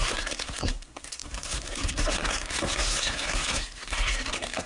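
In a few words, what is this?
card packs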